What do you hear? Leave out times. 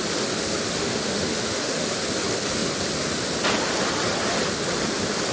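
Niagara Falls water pouring over the brink: a steady, dense rushing.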